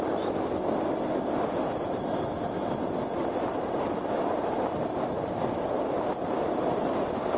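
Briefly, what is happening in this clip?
Motorcycle engine and riding noise, steady and unbroken, while overtaking on the road.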